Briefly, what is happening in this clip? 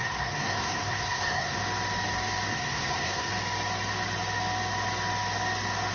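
2x42-inch belt sander running steadily with a fine-grit Trizact belt while a VG10 kitchen knife edge is sharpened on it: an even motor hum and belt hiss with a few steady whining tones.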